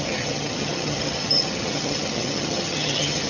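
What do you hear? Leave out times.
Steady low rumble of wind on the microphone by open water.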